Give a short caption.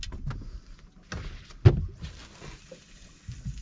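Spinning rod being handled and cast on a small boat.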